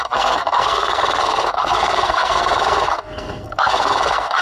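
Airsoft gun firing on full auto: a long burst of about three seconds, a brief pause, then a shorter burst of about a second.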